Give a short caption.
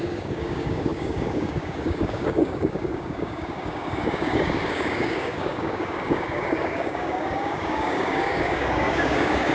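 Modern low-floor electric tram passing close by on the rails.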